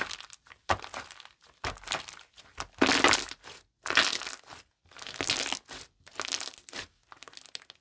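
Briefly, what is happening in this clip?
Bubble Soap Ball slime being worked by hand.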